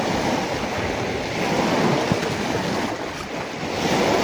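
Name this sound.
ocean waves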